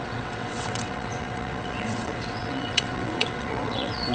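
Small birds chirping now and then over a steady background hum. Two sharp clicks about three seconds in come from hands working the wiring and plastic tail section of the motorcycle.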